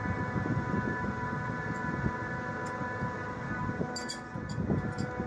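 Running chiller machinery giving a steady whine made of several tones over a mechanical hum. A few sharp metallic clicks come about two-thirds of the way in and again near the end.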